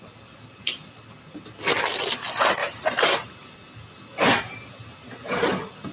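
Things being handled and moved about: a short click about half a second in, then several bursts of rustling and shuffling over the next few seconds.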